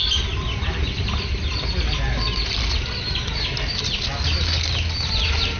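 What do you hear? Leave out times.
Lovebird feeding on long grass leaves: scattered short, crisp sounds of the leaves being bitten and rustled, with a few sharper chirps or snaps, over a low steady rumble.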